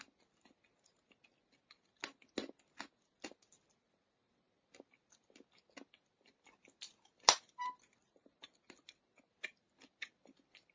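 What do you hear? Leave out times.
A person chewing chalk.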